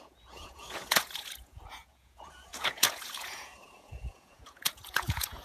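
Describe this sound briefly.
A small child in rubber boots stomping and splashing through a muddy puddle: irregular wet splashes and sloshing of muddy water, at an uneven pace.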